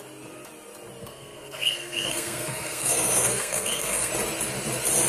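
Electric hand mixer running through a thick carrot-cake batter of grated carrots. It gets much louder about two seconds in and stays loud.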